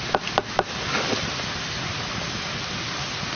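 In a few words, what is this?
knife chopping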